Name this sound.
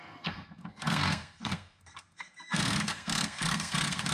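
power wrench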